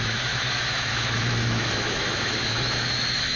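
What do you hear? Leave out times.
Syma X1 quadcopter's small electric motors and propellers whining steadily, heard close up through its onboard camera's microphone, the pitch wavering a little as the throttle changes.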